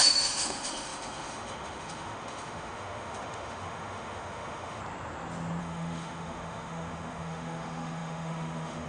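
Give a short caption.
Chains of a disc golf basket jangling as putted discs strike them.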